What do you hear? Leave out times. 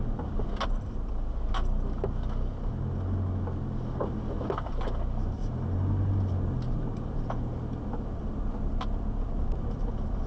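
Four-wheel drive's engine running with a steady low rumble, heard from inside the cabin while driving a rough dirt track, with scattered knocks and rattles as the vehicle goes over bumps.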